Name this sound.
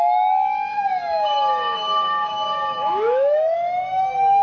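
fire engine siren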